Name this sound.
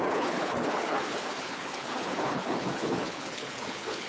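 thunderstorm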